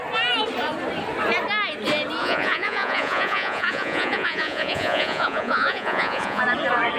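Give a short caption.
Continuous close-up talking and chatter: a woman speaking to a small child, with the child's voice among it.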